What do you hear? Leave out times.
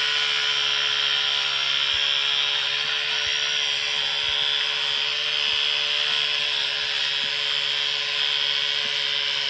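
Electric toothbrush running with a steady hum as its head brushes a dog's teeth.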